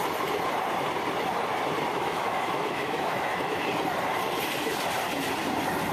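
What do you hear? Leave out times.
Diesel passenger train passing close at speed, its coaches and wheels rushing loudly along the rails.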